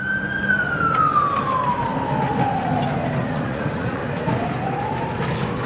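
A siren wailing slowly up and down in pitch. It peaks under half a second in, falls for about two and a half seconds, then climbs again in the second half, over a low rumble.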